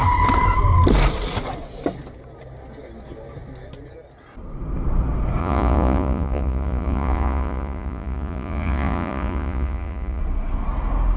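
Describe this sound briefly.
Car collision heard from inside a dashcam car.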